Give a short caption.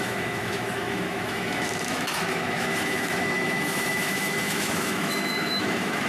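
Pampered Chef Deluxe Air Fryer running.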